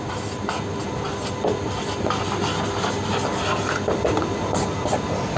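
Marker pen writing on a whiteboard: faint scratching strokes with a few small clicks.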